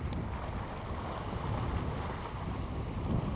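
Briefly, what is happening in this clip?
Wind buffeting the microphone over small waves washing and splashing against the jetty's granite boulders.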